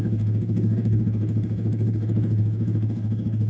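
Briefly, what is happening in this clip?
Yamaha Sniper 155R's single-cylinder four-stroke engine idling steadily through an SC Project carbon slip-on exhaust, an even exhaust note with no revving.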